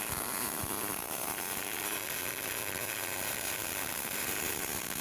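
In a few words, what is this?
welder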